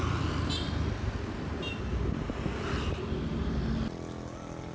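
Motorcycle engine running with wind and road noise as the bike rides along and slows to a stop, settling to a quieter steady idle about three and a half seconds in. Three short high chirps sound over it.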